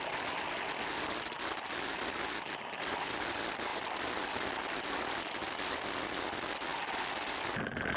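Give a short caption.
Steady loud road and wind noise from a camera travelling along a street.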